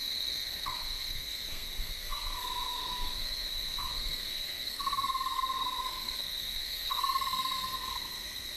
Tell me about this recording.
Next to the woods, Birds sound, The sound of cicadas